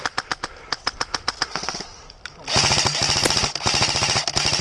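Airsoft electric rifle firing on full auto as a rapid run of cracking shots. It fires one burst of about two seconds, pauses briefly, then fires a second, denser burst of over two seconds that stops abruptly near the end.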